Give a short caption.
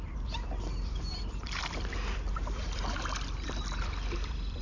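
Water sloshing and trickling around a plastic kayak, over a steady low rumble.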